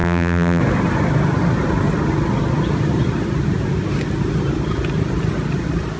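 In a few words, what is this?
vehicle engine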